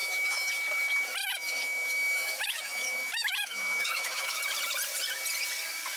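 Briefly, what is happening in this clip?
Woodworking-shop power tools running, a steady high whine with a few brief sliding high-pitched squeals.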